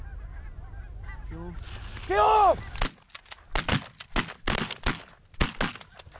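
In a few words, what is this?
geese and shotguns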